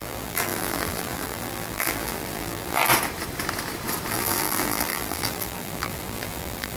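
A baby's hands patting a hard marble floor while crawling: scattered soft taps and light clicks, with one sharp, loud knock about two and a half seconds in.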